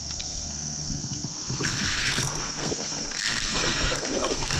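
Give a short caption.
Water sloshing and splashing in a shallow creek, in a few short bursts over a steady high hiss.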